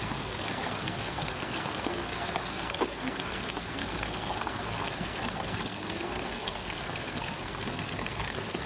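Water rushing steadily into a pool, an even, unbroken rushing noise, with faint voices underneath.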